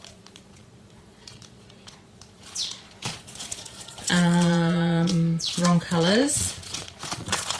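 Plastic sticker-pack bags crinkling and rustling as they are handled and shuffled, soft at first. About halfway through a woman's voice gives a long, thinking 'mmm', held steady then gliding.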